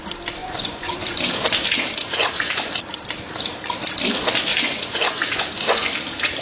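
Water running from a tap into a stainless steel sink, splashing unevenly over hands being washed under it.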